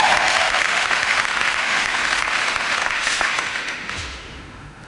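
Audience applauding, loud at first and dying away about four seconds in.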